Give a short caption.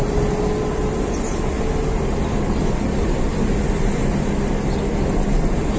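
Vehicle driving along a town road, heard from inside the cabin: a steady low engine and road rumble.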